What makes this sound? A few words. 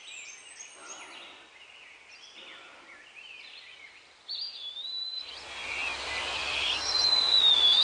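bird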